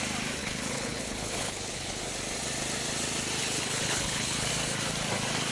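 Small Polaris youth snowmobile's engine running steadily as it rides along a snow track; the sound cuts off suddenly just before the end.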